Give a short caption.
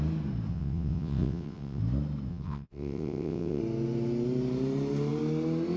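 Toyota Mark II JZX100's straight-six engine.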